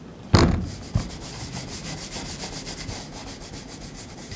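Boar-bristle brush scrubbing dark brown cream into the midsole edge of a Tricker's Stow leather boot in quick, even strokes. A sharp knock about half a second in, the loudest sound, and a lighter click just after.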